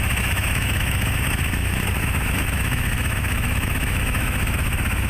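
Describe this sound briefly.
Kawasaki and Yamaha ATV engines running steadily, a loud, even, low-pitched rumble.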